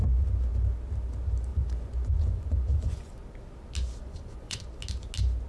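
A deck of tarot cards being handled: soft low bumps and rustling, then four sharp clicks in the second half.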